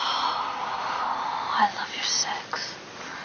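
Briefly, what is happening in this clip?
A woman's soft, breathy whispering.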